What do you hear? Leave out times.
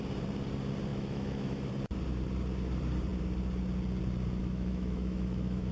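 Stampe SV.4 biplane's Renault four-cylinder inverted inline engine and propeller running in flight, heard from the open cockpit over steady wind rush.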